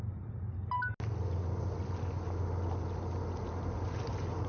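A steady low hum, a brief beep about a second in, then an abrupt cut to steady wind noise buffeting the microphone.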